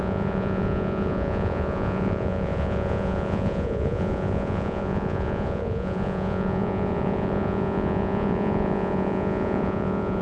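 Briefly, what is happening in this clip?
The two-stroke engine of a mini Superjet jet boat running steadily at speed over the rush of water.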